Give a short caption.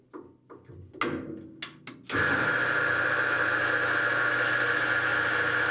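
A few clunks.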